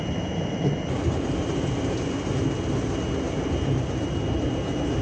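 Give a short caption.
Mavitec depackaging machine running at full tilt while separating packaged pastries: a loud, steady mechanical rumble with a constant high whine over it.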